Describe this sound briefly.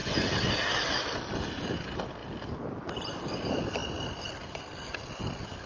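Redcat Blackout XTE electric RC monster truck driving on grass, its motor and gears whining up and down in several surges as it speeds up and slows.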